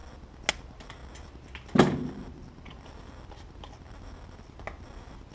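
Hands handling a small plastic bottle of anaerobic gasket maker over a workbench: a sharp click just under a second in, a louder knock about two seconds in, then a few faint ticks.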